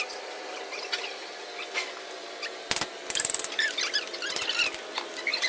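Paper packing being handled on an electric actuator, with a run of sharp clicks about halfway through. Short high squeaks come throughout, over a steady machine hum.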